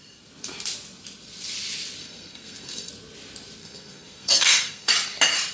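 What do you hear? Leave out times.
Roasted lentils and rice tipped from a wok into a steel plate, the grains rattling and hissing as they pour.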